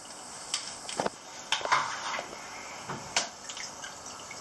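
Water splashing and dripping off a soaked cloth bag holding a large red-tailed catfish as the bag is hoisted on a hanging scale, with several sudden splashes.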